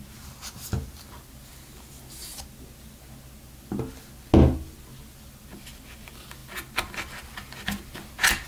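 Gloved hands handling an iPhone 12 Pro Max box and its paper packaging: soft scraping and rubbing with light taps. A dull thump comes about halfway through, and a sharper click near the end as the coiled cable is lifted out.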